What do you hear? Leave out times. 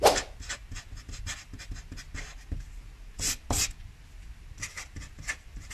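Permanent marker pen writing on paper: a run of short, quick scratchy strokes as a big cross and letters are drawn.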